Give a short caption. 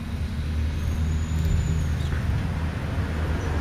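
Road traffic: a steady low engine hum.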